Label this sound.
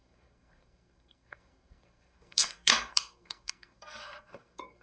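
beer pouring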